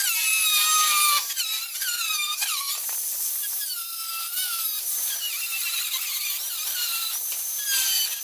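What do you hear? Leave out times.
A marker squeaking on bare sheet metal in short strokes, each a high squeak sliding in pitch, as it traces the outline of a paper template onto 18-gauge steel for a patch panel.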